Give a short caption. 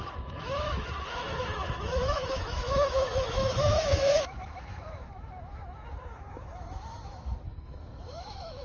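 Axial SCX10 RC crawler driving over dirt and dry grass.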